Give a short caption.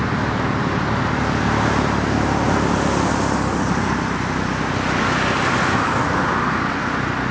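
Steady road traffic noise.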